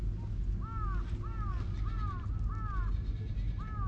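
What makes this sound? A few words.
crow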